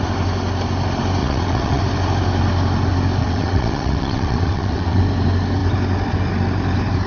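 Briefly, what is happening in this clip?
Mahindra Yuvo 585 4WD tractor's 50 hp direct-injection diesel engine running steadily under load as it pulls a rotary tiller through wet paddy mud.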